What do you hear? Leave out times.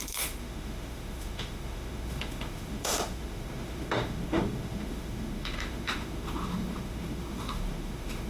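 Sharp plastic clicks and snaps of a honey squeeze bottle being handled as its cap is worked open, scattered through the stretch.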